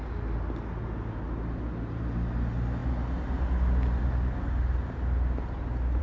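Outdoor ambience: a steady low rumble with a haze of noise above it, swelling slightly about three and a half seconds in.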